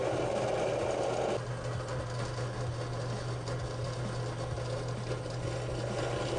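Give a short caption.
Bench drill press motor running steadily while a stepped drill bit cuts a hole through a thin printer side panel.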